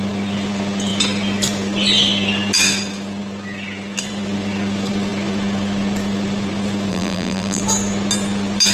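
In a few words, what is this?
cutlery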